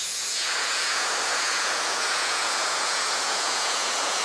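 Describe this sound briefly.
Compressed-air hose nozzle blowing a steady hissing jet of air, holding a golf ball suspended in the stream.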